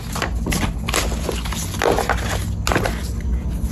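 Paper leaflets and a cardboard insert being handled and set aside: scattered light rustles and taps, with a sharper knock about two seconds in.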